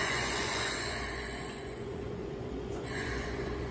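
Compressed-air hiss from a stopped Keikyu train: one long release of about two seconds, then a short second puff about two and a half seconds in, over a steady hum from the standing train.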